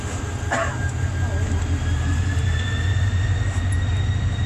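Passenger train moving along a station platform, heard from inside the carriage: a steady low rumble, with a faint whine that slowly rises in pitch from about two seconds in as the train picks up speed.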